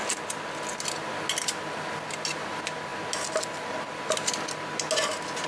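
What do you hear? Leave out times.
Metal tongs clicking and scraping against a non-stick frying pan and a plate as pasta is served out.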